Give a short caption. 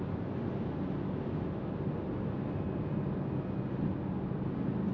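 Steady tyre and wind noise of a Seres 3 electric SUV driving at speed, heard inside the cabin, with no engine sound.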